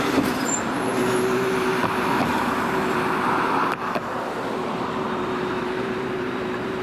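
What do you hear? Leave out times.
German ambulance two-tone sirens (Martinshorn) sounding as the ambulances drive past.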